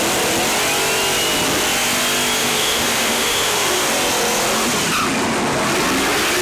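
Oldsmobile Cutlass 442 drag car doing a burnout. The engine revs hard while the rear tires spin and squeal, with a high squeal rising and falling through the middle.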